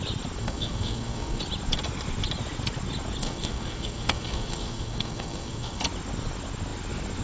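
Light, scattered clicks and ticks of small metal hardware being fiddled with by hand as a nut is worked off a kayak rudder-cable fitting, over a steady low rumble.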